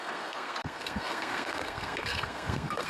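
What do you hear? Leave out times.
A metal spatula scrapes and clatters against a wok as whole field crabs in their shells are stir-fried, over a steady hiss.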